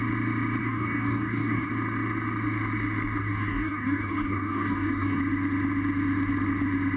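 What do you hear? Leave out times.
Honda CB500F's parallel-twin engine running steadily while riding, its pitch drifting slowly up and down with the throttle.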